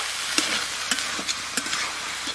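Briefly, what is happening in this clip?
Flat metal spatula stirring chicken, potatoes and shredded banana flower in a metal kadai, with repeated sharp clicks and scrapes of the spatula on the pan over the sizzle of the frying food.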